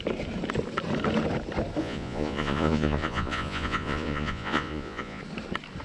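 Mountain bike clattering over a rough dirt trail: irregular clicks and knocks from the bike over a steady rush of tyre and wind noise on the microphone.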